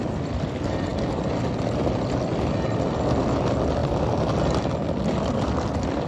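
Steady running noise of a vehicle in motion.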